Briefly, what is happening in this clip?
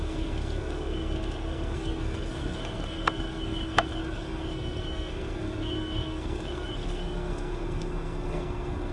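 Telehandler engine running steadily as the machine drives and works its boom, with four short sharp knocks spread through.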